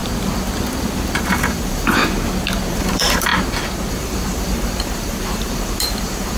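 Wooden chopsticks stirring noodles and tapping against a ceramic bowl, scattered light clicks with one sharp clink about three seconds in; a small ceramic sauce dish clinks against the bowl near the end. A low steady hum runs underneath.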